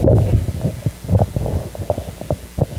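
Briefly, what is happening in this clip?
Handheld microphone being lifted off its stand and handled, giving a run of irregular low thumps and short knocks.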